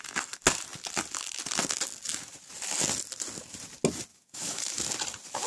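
Bubble wrap crinkling and crackling as it is cut open with a utility knife and pulled at by hand. There is one sharp click just under a second in and a brief lull a little past the middle.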